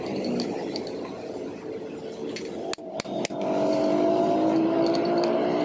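Three light metallic knocks about three seconds in, as a metal pipe driver is set over a transmission shaft onto its ball bearing on a wooden block. A steady mechanical hum from a running motor sits underneath and grows louder after the knocks.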